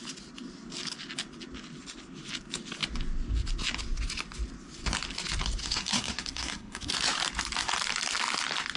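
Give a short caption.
Small plastic bags of diamond-painting drills crinkling and rustling as they are handled, cut apart with scissors and slipped into a clear zip-lock bag, with sharp clicks and snaps among the rustling. The rustling comes in bursts with quieter pauses.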